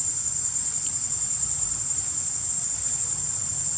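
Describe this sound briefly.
Insects droning in the forest.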